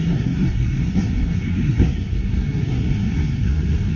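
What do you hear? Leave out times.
Peak Tram funicular car running along its track, heard from inside the car: a steady low rumble with a few faint clicks from the wheels and track, over a thin steady whine.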